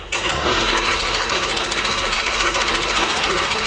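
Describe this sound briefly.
Universal 445 V diesel tractor cold-started at about 2 °C. After a quiet stretch with faint high chirps.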